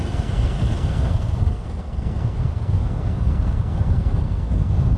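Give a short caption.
Deep, gusting rumble of wind and road noise while riding in the open back of a moving pickup truck.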